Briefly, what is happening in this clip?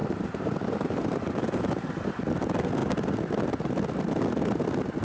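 Wind rumbling steadily on the microphone, a dense low noise without any clear tone.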